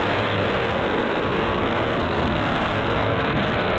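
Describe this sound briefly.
Steady, loud in-flight noise from an electric RC model airplane (E-Prairie L), mostly air rushing over the onboard camera's microphone.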